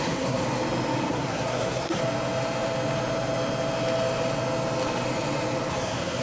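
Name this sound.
hum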